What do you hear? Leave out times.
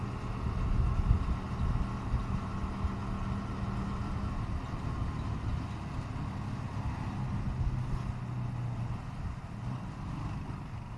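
Motorcycle engine running steadily as the bike rides along the road, with low rumble on the microphone.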